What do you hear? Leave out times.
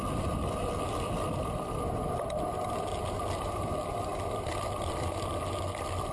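A mountain bike running fast downhill on a dirt track: wind buffeting the mounted camera's microphone and tyres rumbling over the ground, with a few knocks from bumps.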